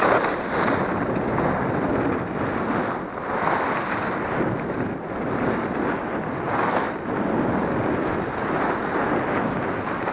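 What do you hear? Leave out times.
Skis scraping and hissing over packed snow on a steady downhill run, mixed with wind rushing over the microphone. The rush swells and eases in waves.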